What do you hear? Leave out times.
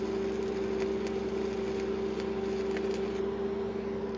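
Stick-welding arc from a cellulose-flux electrode (6010/8010 type), crackling and sputtering steadily as a downhill pass is run around 6-inch schedule 80 pipe, over a steady machine hum.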